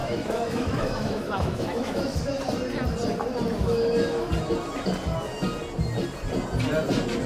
naplouse - traveling dans le souk
8 December 2011, 14:19